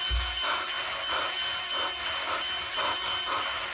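A man panting hard, quick noisy breaths about three a second, out of breath after screaming. A brief low thud comes just after the start.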